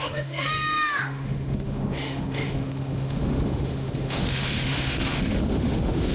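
In-ground lawn sprinklers coming on about four seconds in: a steady hiss of water spray. Before that a voice calls out briefly over a low steady hum.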